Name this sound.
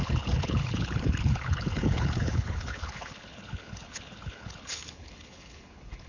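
water splashing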